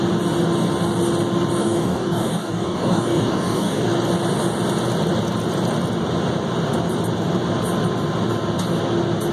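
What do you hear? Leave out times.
Automatic car wash running, heard from inside the car's cabin: water and foam spraying against the car body and windshield as a steady rushing hiss over a constant mechanical hum.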